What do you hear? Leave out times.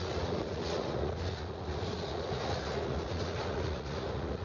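Double-stack intermodal container cars of a BNSF freight train rolling past close by: steady rumble of steel wheels on rail with a continuous clickety-clack over the joints.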